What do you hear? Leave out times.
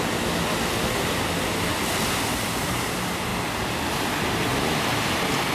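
Sea waves breaking and washing on a pebble beach, a steady surf noise.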